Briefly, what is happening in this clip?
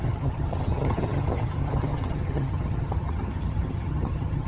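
A vehicle driving slowly over a rough farm track, heard from inside: a steady low rumble of engine and tyres, with a few light knocks and rattles.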